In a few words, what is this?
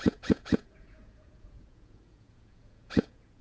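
airsoft gun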